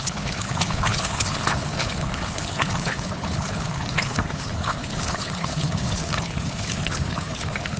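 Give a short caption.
Eggs frying in hot oil in a pan: a steady sizzle full of fine crackles.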